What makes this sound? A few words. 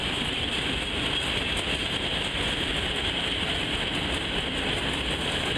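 freight train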